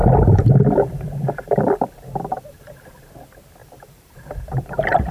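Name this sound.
canoe splash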